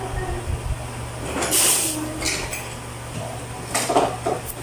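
Small objects handled close to the microphone: brief clinks and knocks about two seconds in and a cluster around four seconds, over a steady low hum.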